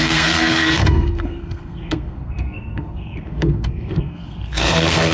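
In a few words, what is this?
electric ratchet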